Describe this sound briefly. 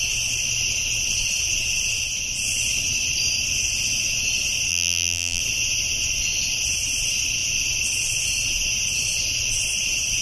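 Steady high-pitched chorus of night insects such as crickets, trilling continuously without a break.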